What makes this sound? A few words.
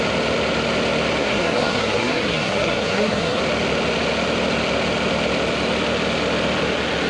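diesel engine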